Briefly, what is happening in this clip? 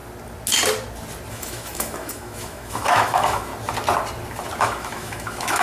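Small hard objects clattering and knocking irregularly, as when someone rummages through a container of makeup items.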